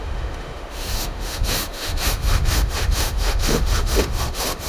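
Silky Sugoi 420 curved pull saw with extra-large teeth cutting through a green log, starting about a second in with fast, even strokes, about three to four a second.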